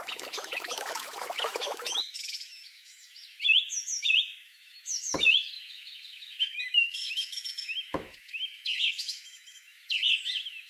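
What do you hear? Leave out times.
Birdsong ambience: many small birds chirping and twittering, with a handful of sharp clicks along the way.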